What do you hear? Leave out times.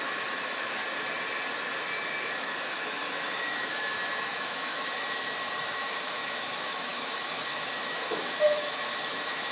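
A UV inkjet ticket-printing machine running: a steady whir of air and motor noise with a few thin, steady whining tones. A few brief clicks sound over it.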